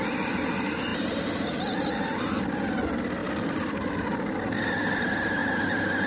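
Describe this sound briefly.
Motor and drivetrain of an HSP radio-controlled truck running over grass, close to the camera on its chassis.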